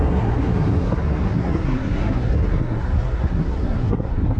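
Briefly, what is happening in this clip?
Wind rushing over an action camera's microphone on a fast road-bike descent.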